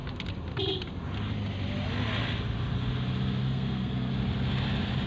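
Car engine and road noise heard from inside the moving vehicle's cabin: a steady low hum that grows a little louder and fuller from about halfway through. There is a short knock about half a second in.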